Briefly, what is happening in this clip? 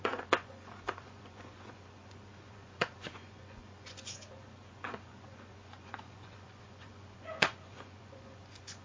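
Metal pieces of an A/C compressor clutch tool set being handled and set into a plastic carrying case: scattered clicks and knocks, several with a bright metallic clink.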